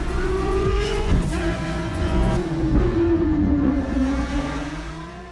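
Lamborghini Essenza SCV12's naturally aspirated V12 racing engine at speed, revving with its pitch climbing, dipping about two and a half seconds in and climbing again. The sound then fades out near the end.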